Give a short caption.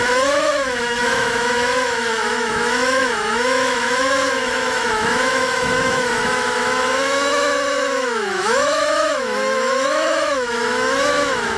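Small FPV quadcopter's electric motors and propellers buzzing, heard close through the onboard camera; the pitch keeps rising and falling with the throttle.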